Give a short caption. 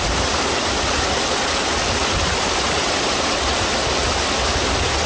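Small two-tier waterfall in a mountain stream: water sliding over rock slabs and spilling into a pool, a steady rush of flowing water.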